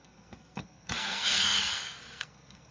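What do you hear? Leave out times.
Cordless drill-driver backing out the screws of an RV's city water inlet flange.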